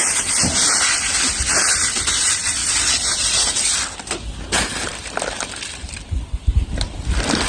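A clear plastic bag crinkling and rustling as it is squeezed and worked in the hands for about four seconds. After that it goes quieter, with a few scattered light knocks.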